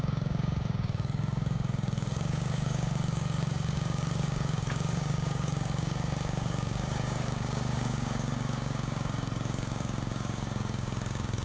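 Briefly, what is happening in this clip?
Small single-cylinder-style engine of a homemade garden tractor running steadily under load while plowing snow, breathing through a homemade muffler, with a fast throbbing beat.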